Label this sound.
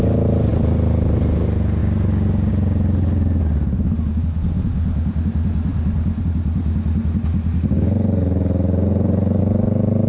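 motorcycle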